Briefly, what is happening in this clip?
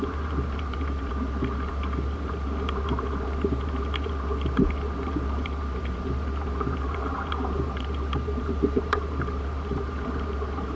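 Underwater ambience heard through an underwater camera: a steady low hum with scattered sharp clicks and ticks.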